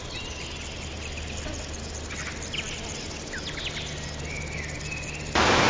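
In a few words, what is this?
chirps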